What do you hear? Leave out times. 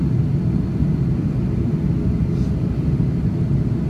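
Steady low rumble of jet engines and rushing air heard inside an airliner cabin while descending to land, with a faint high whine running under it.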